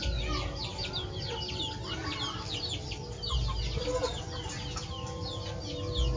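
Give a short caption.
Flock of chickens clucking and calling while feeding, with many high, quick, falling peeps throughout.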